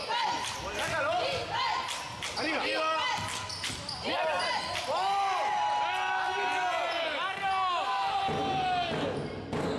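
Basketball game on an indoor hardwood court: a ball dribbling and players' sneakers squeaking on the floor, with a dense run of rising-and-falling squeaks from the middle until shortly before the end.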